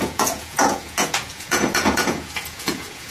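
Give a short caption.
Metal spatula stirring and scraping cauliflower and potatoes frying in a metal kadhai, with light sizzling.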